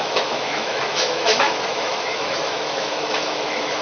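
Cabin noise aboard a Volvo Olympian double-decker bus on the move: a steady rumble of engine and road noise, with a few short clicks or rattles.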